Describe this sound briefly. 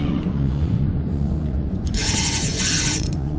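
Fishing reel working while a hooked fish is played.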